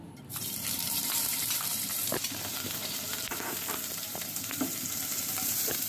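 Shelled prawns hitting hot soybean oil in a frying pan and sizzling steadily from about half a second in, with scattered clicks and taps from a spatula stirring them.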